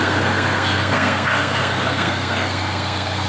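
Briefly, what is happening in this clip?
Heavy-haul superload truck's diesel engine running, growing louder as it comes closer.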